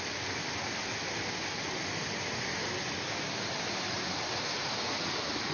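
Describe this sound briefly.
Several O-gauge three-rail toy trains running on tubular metal track: a steady rolling rush of wheels and motors on the rails.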